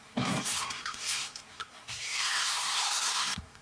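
Cleaning a plastic cutting board with a trigger spray bottle and a paper towel: a few short handling and spraying noises, then a longer hiss of spraying and wiping about two seconds in.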